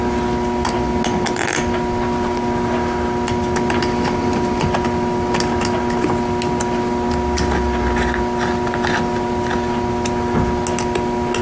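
Small scattered clicks and taps of metal screws and a screwdriver as the screws are set into a Keihin CVK40 carburetor's top cap and run down, with a short cluster about one and a half seconds in and a sharper click near the end. A steady faint hum sits underneath.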